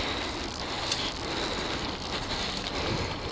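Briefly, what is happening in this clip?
Mountain bike rolling along a dirt singletrack trail: a steady crunch and rustle of tyres on dirt, with a few sharp clicks.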